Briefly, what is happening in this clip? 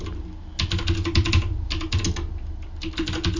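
Computer keyboard typing, in irregular flurries of keystrokes with short pauses between them.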